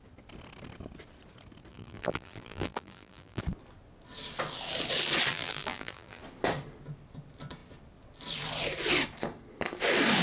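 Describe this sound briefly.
Scattered light clicks, scrapes and rustling from hands-on work.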